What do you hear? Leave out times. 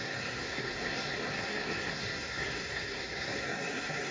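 Oxy-acetylene brazing torch flame hissing steadily as it heats a copper capillary tube to melt brazing rod into a leak.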